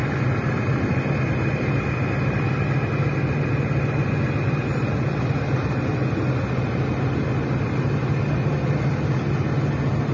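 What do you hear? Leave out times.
Steady low drone of a ship's diesel engine running, with no change in pitch or level.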